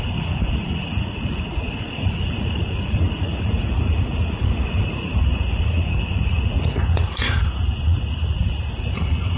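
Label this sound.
background noise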